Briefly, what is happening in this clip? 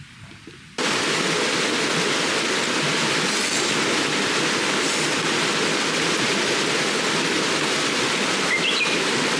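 Mountain stream rushing steadily.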